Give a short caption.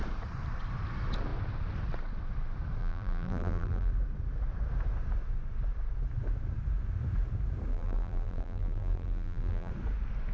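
Loud wind rumble on an action camera's microphone as a bicycle is towed along fast beside a moving car, with car and road noise underneath and a few knocks from handling the camera.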